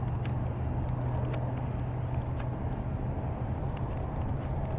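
Baitcasting reel cranked steadily to retrieve a lure: a constant low whir with a few faint ticks, over wind and lapping water.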